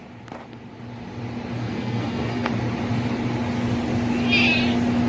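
A steady motor hum with a low pulsing drone, growing gradually louder, and a short high-pitched call about four and a half seconds in.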